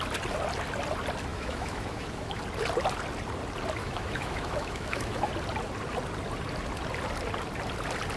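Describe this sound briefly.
A river flowing gently: a steady rush of water broken by many small splashes.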